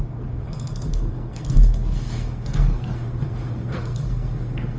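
Light typing on a computer keyboard: scattered soft key clicks over a faint steady low hum.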